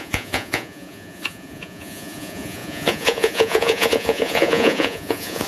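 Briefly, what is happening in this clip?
Spoon scraping and tapping against a dish in repeated runs of quick strokes while roasted semolina (rava) is scooped and stirred.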